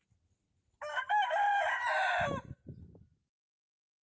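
A rooster crowing once, about a second in, in a single call of about a second and a half, followed by two short low thuds.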